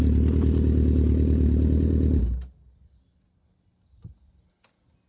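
Four-cylinder sportbike engine running steadily on new spark plugs while it is checked for a misfire, then shut off about two and a half seconds in, the sound stopping abruptly. A couple of faint clicks follow.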